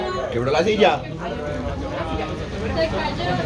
sep. 9.45 a. m. Mandarinas
Fecha: 9 de septiembre de 2021
Hora: 9:45
Coordenadas:
Dirección: Universidad de Medellín. Mandarinas facultad de comunicación.
Descripción: Sonido ambiente de Mandarinas de la facultades de comunicación en cambio de clases.
Sonido tónico: Personas Hablando durante la fila en el quiosco de Mandarinas
Señal sonora: Personas que de fondo que aveces suben el tóno, pajaros muy de fondo
Técnica: Micrófono celular estéreo
Tiempo: 3 minutos
Integrantes:
Juan José González
Isabel Mendoza Van-Arcken
Stiven López Villa
Manuela Chaverra
Antioquia, Región Andina, Colombia